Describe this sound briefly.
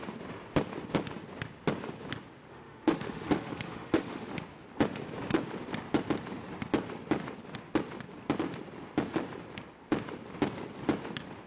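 Dun Pai 200-shot compound fireworks cake firing vertical report shells in rapid succession.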